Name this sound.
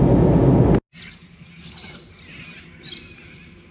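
car interior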